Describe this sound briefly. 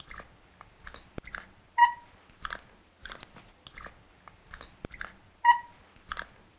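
Birds chirping in an evenly repeating pattern: short high chirps, often in pairs.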